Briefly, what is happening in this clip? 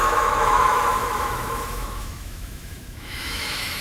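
A man breathing deeply and audibly.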